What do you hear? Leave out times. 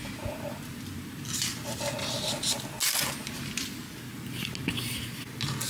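A page torn off a tear-off desk calendar.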